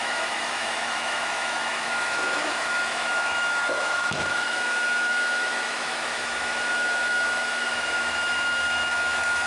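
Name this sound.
belt sander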